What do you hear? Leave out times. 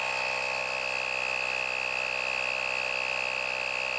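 Auxito AJ01 jump starter's built-in air compressor running steadily with a high whine, pumping up a flat car tire that is nearly at its 36 psi setting.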